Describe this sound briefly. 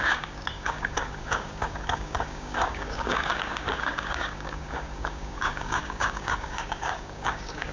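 Crisp potato sticks being crunched and chewed close to the microphone, with a foil snack wrapper crinkling in several louder stretches as it is handled.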